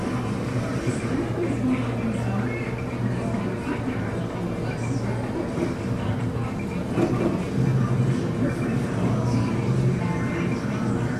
Strip District, Pittsburgh, PA, USA - greyhound station
greyhound station, pittsburgh
24 January 2011, 18:53